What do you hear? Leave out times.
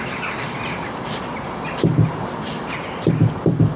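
A rubber toilet plunger worked against a Rover 75's metal passenger door to pull out a dent.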